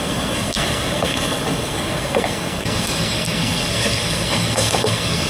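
Scattered light clicks and taps of hands handling the bee package boxes, a few single ones and then a quick cluster near the end. A faint steady high whine comes in about two and a half seconds in.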